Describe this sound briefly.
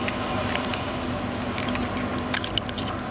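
Small plastic single-serve milk pot being handled and its peel-off lid pulled back.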